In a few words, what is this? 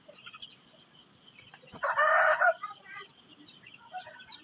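chicken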